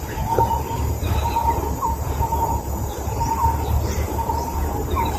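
Outdoor forest ambience: birds chirping, with short calls repeating every second or so, over a steady low rumble.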